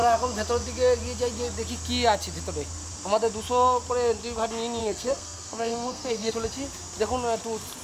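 A man talking, over a steady high-pitched drone of insects that never lets up.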